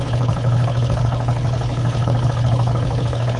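Vintage Nelco sewing machine running steadily as it stitches through denim. Its motor gives a constant hum, with a fast, even ticking from the needle mechanism.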